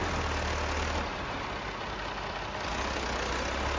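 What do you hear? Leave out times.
Massey Ferguson tractor diesel engine running, over a steady noise of machinery.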